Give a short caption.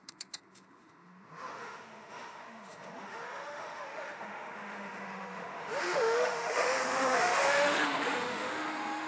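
Yamaha Banshee ATV's two-stroke twin engine approaching under hard throttle.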